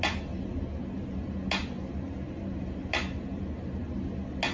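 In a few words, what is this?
metronome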